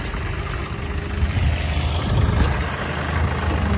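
Tractor diesel engine idling steadily, a low rumble.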